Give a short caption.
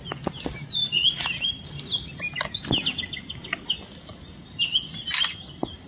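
Parakeets pecking at a sunflower head and cracking the seeds.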